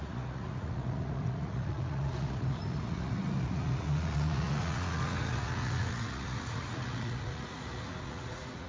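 Boeing 767-300 freighter's two jet engines rumbling as it climbs out after takeoff, swelling to a peak about halfway through and then slowly fading.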